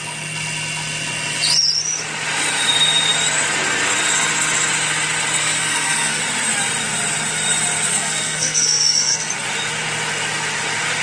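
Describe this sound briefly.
Metal lathe running steadily with a cutting tool biting into a large spinning steel disc, a constant low hum under the noise of the cut.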